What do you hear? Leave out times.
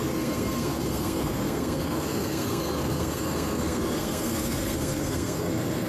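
Jet aircraft engines running steadily: an even rushing roar with a high, constant whine over it.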